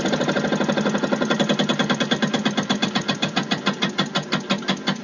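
Wilesco D5 toy steam engine running, its cylinder beating out a fast, even chuff with each turn of the flywheel. The beats slowly get quieter as the fuel fire under the boiler dies down and steam pressure falls.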